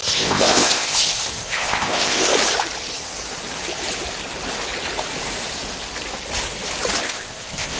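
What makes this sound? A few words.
water splashing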